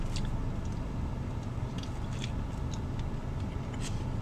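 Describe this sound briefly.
Paper burger wrapper crinkling in the hands, with bites and chewing of a burger.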